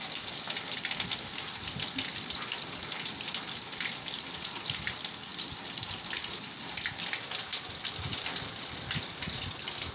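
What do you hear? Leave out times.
Steady rushing-water hiss with many small crackles and ticks through it.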